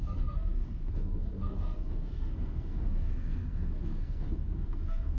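Steady low rumble of a moving passenger train, heard from aboard a railcar.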